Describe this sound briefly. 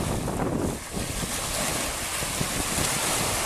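Small waves breaking and washing onto a shell-and-pebble beach, with wind buffeting the microphone in a steady low rumble.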